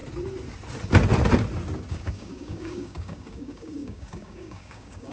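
Rostov pigeons cooing over and over, the display coo of a male strutting with his tail fanned. About a second in, a brief loud rustling burst stands out above the cooing.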